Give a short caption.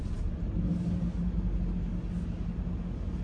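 Ford Mustang 5.0 V8 idling, heard from inside the cabin as a steady low rumble and hum.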